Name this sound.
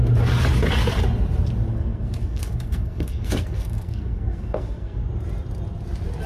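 rooster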